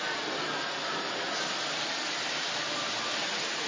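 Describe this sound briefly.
1995 Thermwood C67 five-axis CNC router running: a steady loud rushing hiss with a low hum underneath as the machine head travels.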